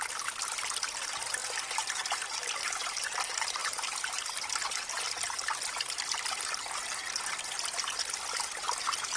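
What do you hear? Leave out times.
Shallow spring-fed stream trickling steadily, a continuous fine patter of small drips and splashes.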